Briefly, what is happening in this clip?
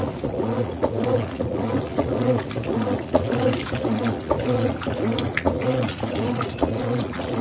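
Consul 13 kg top-loading washing machine agitating a tub of water and clothes: a steady motor hum with water churning in a regular, pulsing rhythm.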